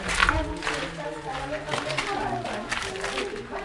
Wiehl, Deutschland - Tropfsteinhöhle Wiehl / Stalactite Cave Wiehl
Mit einer Gruppe in der Tropftsteinhöhle.
With a group in the Stalactite Cave Wiehl.